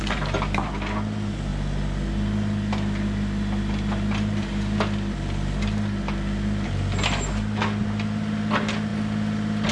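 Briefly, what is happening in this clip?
Bobcat E32 mini excavator's diesel engine running steadily, its note growing louder in stretches as the arm and bucket work, with the bucket knocking and scraping against stones in a rubble pile several times.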